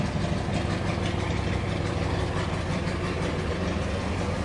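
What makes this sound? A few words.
car engine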